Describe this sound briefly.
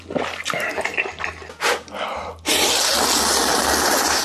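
A person slurping ramen noodles off chopsticks in four long sucking pulls.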